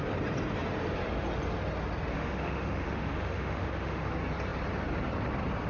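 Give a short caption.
Matsuyama city tram running over the rail crossing and points.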